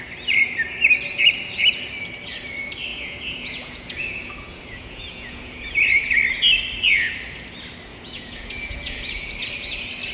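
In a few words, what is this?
birds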